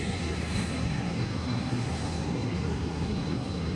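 Crawler bulldozer's diesel engine running steadily: a low, even drone with no change in speed.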